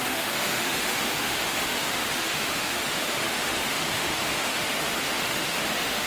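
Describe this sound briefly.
Steady heavy rush of hurricane rain and wind.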